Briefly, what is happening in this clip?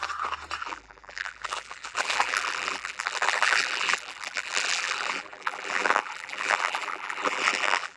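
A person biting and chewing big chunks of crunchy refrozen ice close to the microphone.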